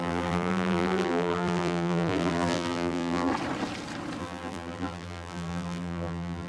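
Land Rover Defender's engine running at low revs as it crawls off-road up a slope, with a steady hum. There are two sharp knocks, about two and three and a half seconds in, and the sound fades slightly toward the end.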